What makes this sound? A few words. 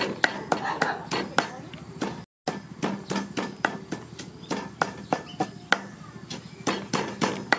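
cleaver chopping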